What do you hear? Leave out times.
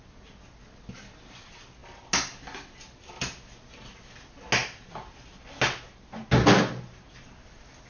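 A sealed trading-card box being unwrapped and opened by hand: plastic wrap crinkling and cardboard rustling.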